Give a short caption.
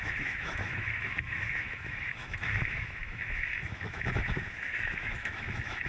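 Mountain bike riding fast down a dirt trail, heard through a handlebar-mounted camera: wind rumbling on the microphone and tyres rolling over dirt, with a steady high hiss and sharp knocks and rattles as the bike hits bumps.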